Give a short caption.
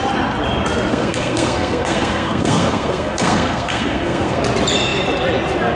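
Badminton rally.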